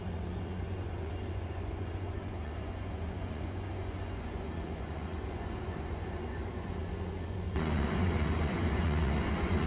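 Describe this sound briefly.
Metrolink F59PHR diesel locomotive pushing its bilevel passenger train at low speed.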